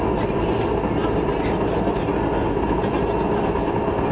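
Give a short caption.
MRT Line 3 light-rail train heard from inside the carriage as it pulls out of a station.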